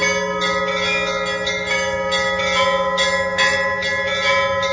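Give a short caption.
Church bells of a Russian Orthodox church being rung together: quick strikes on the small bells over the ringing tones of larger bells.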